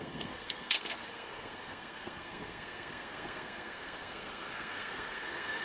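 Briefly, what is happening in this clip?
Steady noise of city street traffic rising from the road below.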